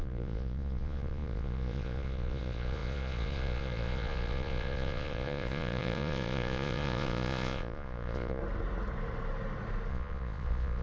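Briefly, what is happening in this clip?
Stock exhaust of a 2017 Camaro 1SS's 6.2-litre V8, heard at the tailpipe while driving.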